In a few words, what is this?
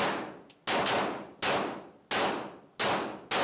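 pistol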